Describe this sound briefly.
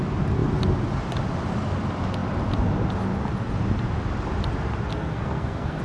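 Chevrolet Tahoe's V8 engine running at low speed as the SUV creeps out of the station bay, a steady low hum, with a few faint high ticks scattered through it.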